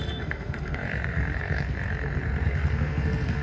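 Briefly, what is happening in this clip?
Steady low rumble of a motor vehicle running nearby.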